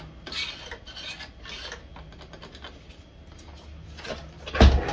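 Paper dust bag rustling and hard plastic clicking and tapping as the bag is pushed and fitted into the bag compartment of a Bosch GL-30 vacuum cleaner, with a louder knock about four and a half seconds in.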